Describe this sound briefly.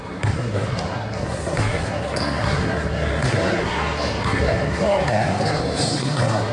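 A basketball bouncing on a hardwood gym floor, several sharp bounces standing out.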